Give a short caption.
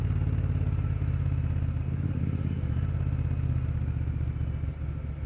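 Royal Enfield Interceptor 650's parallel-twin engine, through a Powerage aftermarket exhaust, running under way.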